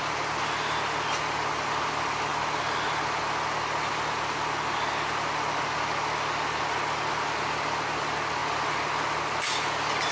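Fire truck's diesel engine running steadily close by, a constant low hum, with a brief sharp click near the end.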